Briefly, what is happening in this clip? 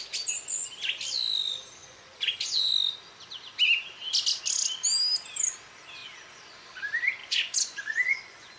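Songbirds chirping and calling, with short whistled sweeps and trills.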